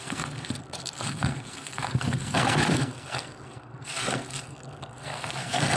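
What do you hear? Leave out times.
Plastic bags rustling and crinkling, with irregular knocks and cracks, as frozen plastic-wrapped packets of chicken are pulled loose from a packed freezer.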